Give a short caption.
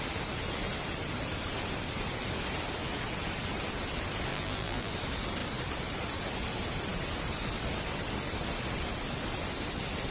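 Commercial steam cleaner's spray gun jetting steam onto a motorcycle's exhaust pipes: a loud, steady hiss with a bright high edge that swells slightly now and then.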